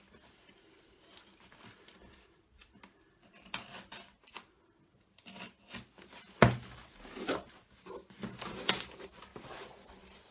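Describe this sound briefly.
A small knife slicing through packing tape and cardboard along the seams of a box: uneven scraping and rasping of the blade, in spells.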